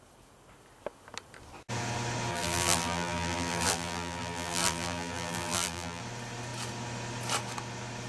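Knife chopping green onions on a plastic cutting board: sharp chops about once a second, starting after a couple of seconds of near quiet, over a steady low electrical hum.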